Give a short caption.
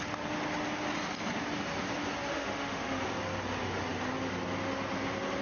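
Hydraulic excavator running under load, its engine hum sagging in pitch now and then, while its scrap grab crunches and tears through a wrecked vehicle's metal body.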